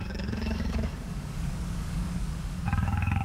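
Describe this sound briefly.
An orc's roar.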